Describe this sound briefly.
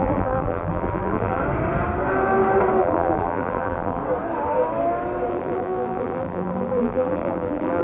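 Two drift cars running in tandem, their engines revving hard and rising and falling in pitch again and again as they slide, with tyres squealing underneath.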